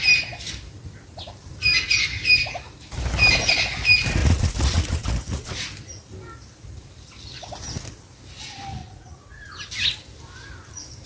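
Wings fluttering as birds come and go at a fruit-laden feeding stump, a Cape starling leaving and a dark-capped bulbul landing, loudest from about two and a half to five and a half seconds in. Short, sharp, repeated bird chirps come before it, and faint scattered calls follow.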